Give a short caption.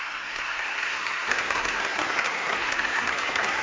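A large audience applauding, many hands clapping together.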